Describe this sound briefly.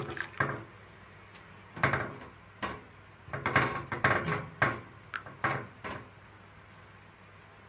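Chicken braising in dark sauce in a wok: a run of sharp knocks and clinks of utensils against the pan.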